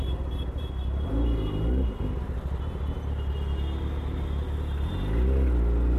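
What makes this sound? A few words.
motorcycle engine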